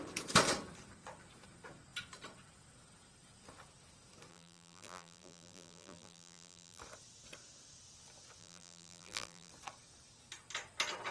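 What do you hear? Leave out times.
Scattered metal clanks, knocks and rattles as the steel quick-release bracket of a lawn-striping kit is handled and fitted into its mount on a zero-turn mower. The knocks come in several short clusters.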